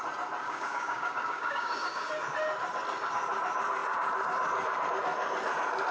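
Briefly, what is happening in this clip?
Steam-locomotive sound from a model locomotive's DCC sound decoder (ESU LokSound 5 with Jamie Goodman sound) playing through a small tablet speaker, together with the model running on the track.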